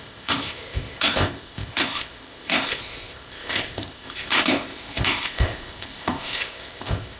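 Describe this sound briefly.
Kitchen knife chopping grilled chicken into small pieces on a stainless steel plate.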